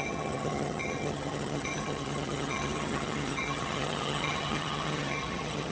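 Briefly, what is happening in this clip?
Ex-Southern Pacific EMD SW900 diesel switcher passing slowly with a coach in tow.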